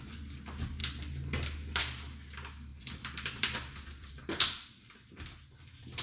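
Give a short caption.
Hands mixing and kneading a minced-pork stuffing in a bowl: soft, irregular squishing.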